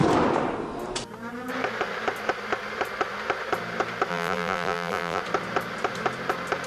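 A sharp bang with a ringing tail near the start. Then a Nerf Rival Nemesis MXVII-10K firing full auto: a steady motor buzz with an even click for each round fired, about five a second.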